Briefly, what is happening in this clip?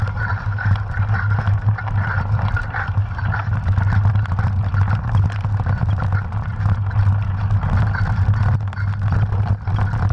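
Steady low wind rumble on the microphone of a camera carried by a mountain biker on a dirt singletrack, with rattling clicks from the bike and camera mount over the rough ground.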